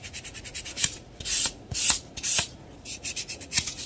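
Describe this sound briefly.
Gentle side of a nail sanding file rubbed back and forth across a bare fingernail in quick, light strokes.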